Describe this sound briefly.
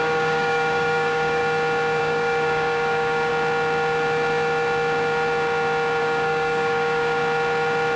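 Quadcopter's brushless motors and propellers whining at a steady throttle, heard from on board the aircraft.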